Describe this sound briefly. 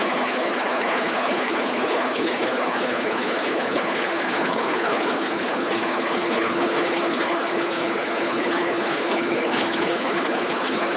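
Cabin of a city transit bus travelling at highway speed: steady engine drone and road noise, with a low hum and light clicks and rattles from the interior.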